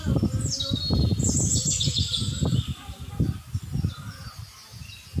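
Small birds chirping and calling, with a few quick falling whistles about a second or two in. Underneath is a loud, irregular low rumbling and buffeting, which is the loudest sound.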